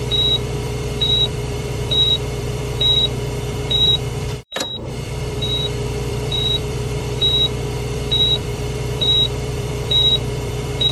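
Hospital patient monitor beeping steadily: short high beeps at one pitch, about one a second, the pulse beep of a heart monitor on an unconscious patient. A steady low electrical hum runs underneath, and the sound drops out briefly about four seconds in.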